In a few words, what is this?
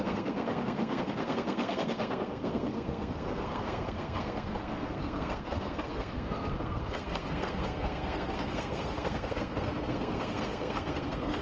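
steam train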